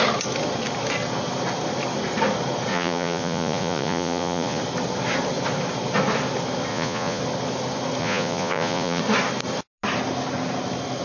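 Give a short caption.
D51 steam locomotive standing in steam, giving a steady hiss with a few scattered clicks.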